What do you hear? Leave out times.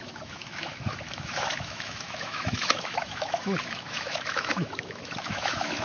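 Hands sloshing and splashing through shallow muddy water, groping in the mud and weeds in irregular swishes.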